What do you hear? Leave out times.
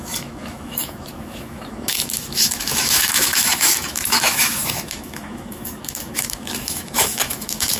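Thin plastic snack wrappers being torn open and crinkled by hand.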